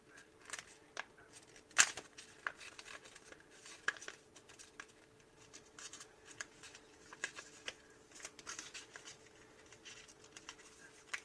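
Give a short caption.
A sheet of origami paper being folded and creased by hand: irregular short crackles and rustles.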